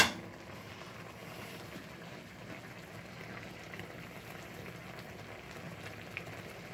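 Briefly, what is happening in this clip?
Black tea broth with chicken breast and pineapple simmering in a frying pan, bubbling steadily as it reduces toward a gravy.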